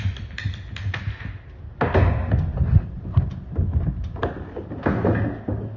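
A ratcheting PVC pipe cutter clicks about three times a second as it is squeezed through a plastic pipe. After about two seconds come louder knocks and clatter of the tool and the cut pipe against the plastic tank.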